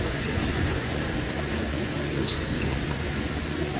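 Steady hum and rush of large air coolers running in an indoor gym, with a faint short squeak about two and a half seconds in.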